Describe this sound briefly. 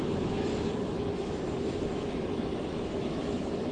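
Jet turbine engine running steadily: an even, loud roar with a faint high whine above it.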